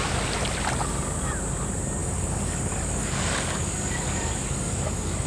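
Steady low rumble of a boat engine running, with a few brief high chirps over it.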